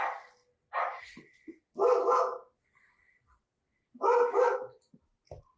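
Recorded barking of a large dog, played back: a string of separate barks with pauses between them, the loudest coming as doubled barks about two seconds in and again about four and a half seconds in.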